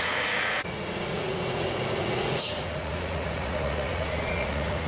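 Road traffic: motorbike engines and tyre noise, then a short hiss about two and a half seconds in. After that comes the steady low drone of a Hino 500 truck's diesel engine running slowly as it comes round a bend.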